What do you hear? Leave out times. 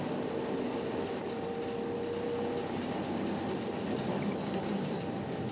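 Budapest line 2 tram running, heard from inside the car: a steady rumble of wheels on rail with thin, steady wheel squeal tones.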